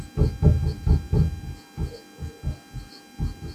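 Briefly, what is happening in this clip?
Marker writing on a wall-mounted whiteboard: a run of soft, irregular low thuds and scrapes as letters are written.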